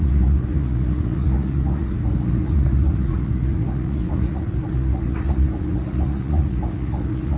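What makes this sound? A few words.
rooster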